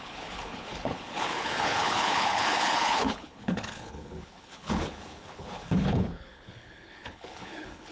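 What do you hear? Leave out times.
Cardboard boxes handled on a countertop.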